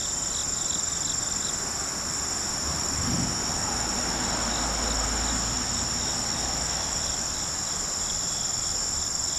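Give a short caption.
A chorus of insects singing steadily in a high trill.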